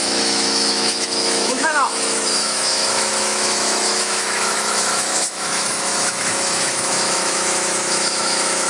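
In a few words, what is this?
steam car washer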